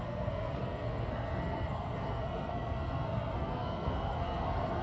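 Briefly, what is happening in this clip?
Sotetsu 20000 series electric train accelerating in a tunnel, heard from the driver's cab: the traction motors whine in several tones that climb steadily in pitch, while the rolling noise of the wheels on the track grows louder throughout.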